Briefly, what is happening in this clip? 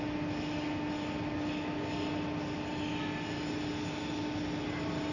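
Hydraulic power unit of a hydraulic guillotine shear, an electric motor driving the hydraulic pump, running with a steady hum.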